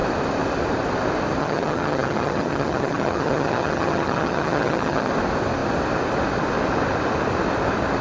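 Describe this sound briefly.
Steady rushing noise of airflow and the electric-motor-driven propeller of a Volantex Ranger 1600 RC plane in flight, picked up aboard the plane.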